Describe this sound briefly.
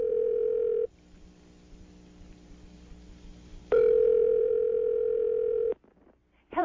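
Telephone ringback tone heard on the calling line.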